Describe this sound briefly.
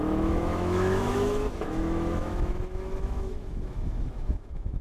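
Camaro ZL1's supercharged V8 being driven hard around a track. The engine note climbs under full throttle and drops back several times as the car accelerates, shifts and slows for corners.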